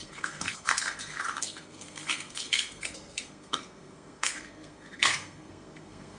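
Raw eggs cracked one after another on the rim of a glass bowl and broken open by hand: a string of sharp cracks and clicks with the soft crunch of shell.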